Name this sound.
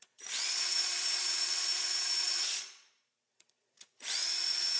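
drill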